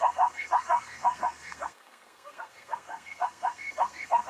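Zebra calling: a rapid series of short, rising yelping barks, about four to five a second. It comes in two bouts with a brief pause just past one and a half seconds in.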